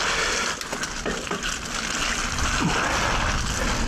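Mountain bike rolling along a rutted dirt track: a steady rushing of tyre and wind noise, with a few sharp clicks about a second in.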